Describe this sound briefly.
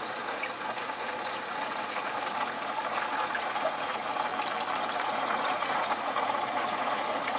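Steady running, bubbling water of an aquarium's circulation, with a fine crackle through it.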